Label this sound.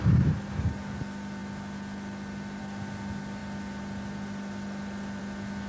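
electrical hum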